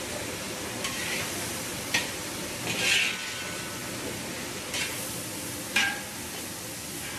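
Long-handled metal spatula scraping and knocking against a large wok as shredded cabbage and carrot are stir-fried, with a few sharp clanks and a rasping scrape over a steady frying hiss.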